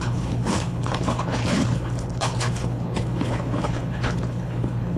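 Fingernails picking and scratching at clear packing tape on a cardboard box, the tape crackling in short, irregular scratches and clicks as it is worked loose.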